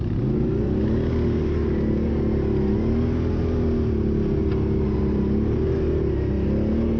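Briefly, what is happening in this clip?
Can-Am Renegade 800 ATV's V-twin engine running under constantly changing throttle, its note rising and falling over and over.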